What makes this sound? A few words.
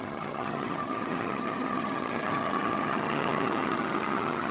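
tractor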